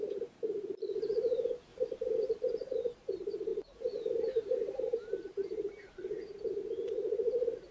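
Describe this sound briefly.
Male black grouse rookooing at a lek: a continuous, dove-like bubbling coo with a fast pulsing warble, broken only by short pauses as the birds take breath.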